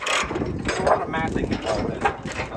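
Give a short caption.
Steady low engine and road noise heard inside the cab of a truck towing a loaded trailer.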